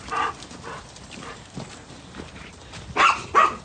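A flock of Zwartbles sheep walking over soft muddy ground, with quiet hoof steps and rustle, and two brief pitched calls a little after three seconds in.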